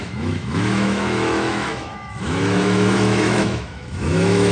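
Monster truck engine revving hard in three surges, each rising in pitch, holding, then dropping away.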